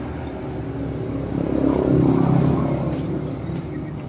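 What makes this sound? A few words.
vehicle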